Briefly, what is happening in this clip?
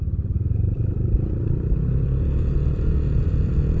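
Yamaha Aerox 155 scooter's single-cylinder four-stroke engine running loud under the rider, its exhaust note climbing and dropping in pitch several times as the throttle is opened and eased.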